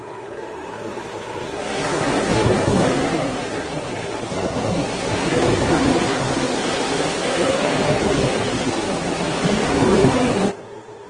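Rushing noise of sea surf, building and swelling in three surges, then cut off sharply near the end, leaving a faint fading hiss.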